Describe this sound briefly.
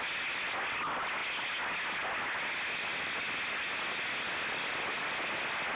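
Steady rushing of wind and water as a Solo sailing dinghy sails through choppy water, even and unbroken throughout.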